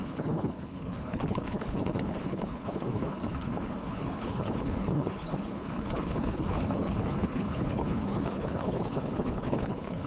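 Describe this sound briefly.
Bicycle riding fast over a bumpy dirt track, heard from a camera mounted on the bike: a steady rumble and rattle from the tyres and frame over the ruts, with wind buffeting the microphone.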